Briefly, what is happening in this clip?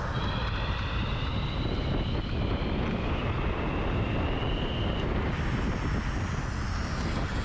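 Electric scooter at speed.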